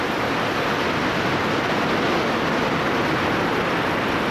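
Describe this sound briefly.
Ocean surf washing onto a beach.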